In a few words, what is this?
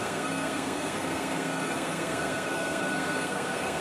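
background hiss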